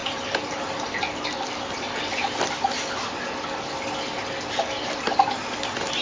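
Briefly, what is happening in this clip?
Scattered small clicks and taps of plastic being handled as a small LED light on its wires is tried in a drilled hole in a plastic tackle box lid.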